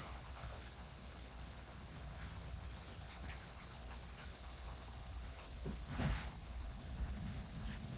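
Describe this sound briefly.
Insects chirring in a steady, high-pitched chorus, with faint scattered clicks as a cat eats from its bowl.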